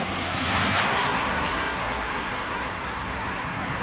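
A car passing on the road, its tyre and engine noise fading over the first couple of seconds.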